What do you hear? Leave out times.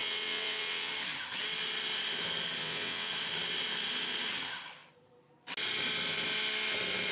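Electric hand mixer running steadily, its twin beaters whipping cream in a glass bowl.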